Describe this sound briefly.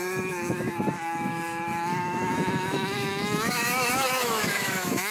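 Small nitro engine of an FTX Punisher RC buggy revving up and down as it is driven, its pitch climbing and falling with each burst of throttle and dropping away briefly several times. It is running on a newly fitted carburettor that replaced one that had gone bad.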